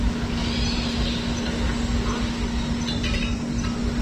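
Outdoor ambience: a steady low hum over a low rumble, with faint bird chirps about a second in and again around three seconds.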